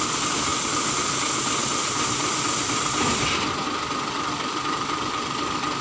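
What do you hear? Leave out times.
Isuzu dump truck's diesel engine running steadily.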